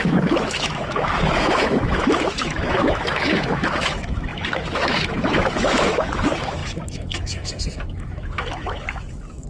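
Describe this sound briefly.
Sea kayak paddle strokes splashing and water rushing along the hull as the kayak is paddled hard, with a steady low rumble of wind on the microphone.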